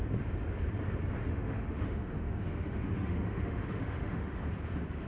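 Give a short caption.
Freight cars of a CSX train rolling past close by: a steady rumble of steel wheels on rail with rapid repeated clicking as the wheels cross rail joints.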